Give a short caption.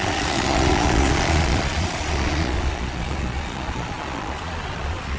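Wind buffeting the microphone with a steady low rumble.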